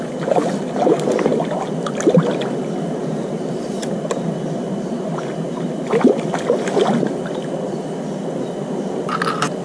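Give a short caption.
Shallow stream water sloshing and splashing close by as it is stirred, with irregular splashes throughout.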